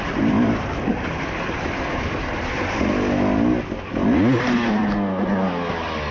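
Enduro dirt bike engine revving hard under riding load, heard from an on-bike camera with a constant rush of wind and track noise. The revs climb sharply about four seconds in, then fall away near the end as the bike goes over.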